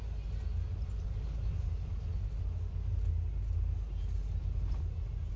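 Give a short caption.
Steady low rumble of a vehicle driving along a highway, heard from inside the cabin: engine and tyre-on-road noise.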